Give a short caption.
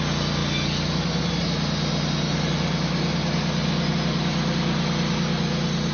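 Wood-Mizer LT15 portable band sawmill running steadily while its band blade saws boards from a log. The engine note shifts slightly a few times.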